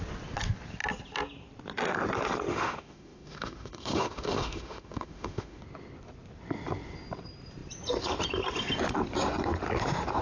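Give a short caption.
A knife cutting through a crinkly foil-lined freeze-dried meal pouch.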